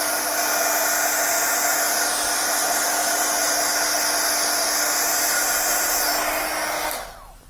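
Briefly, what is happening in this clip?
Handheld craft heat tool blowing hot air over wet watercolour paint to dry it: a steady whir of air with a steady hum.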